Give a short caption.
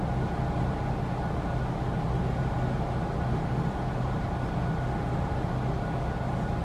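New Flyer Xcelsior XD40 diesel transit bus heard from inside the cabin, its engine and ventilation running at a steady hum with several steady tones while it stands.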